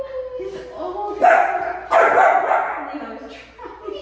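A puppy at play, whining on a slowly falling pitch that fades about a second in, then giving two loud barks about three quarters of a second apart.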